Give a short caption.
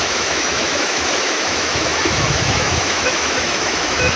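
Steady rushing of a waterfall and stream.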